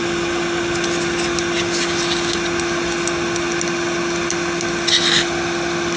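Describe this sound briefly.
Steady hum and hiss of running soldering-bench equipment, like a fan motor.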